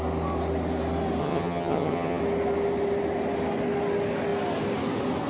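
Highway traffic with heavy trucks passing: a steady engine drone over road noise, the deep rumble easing off about halfway through.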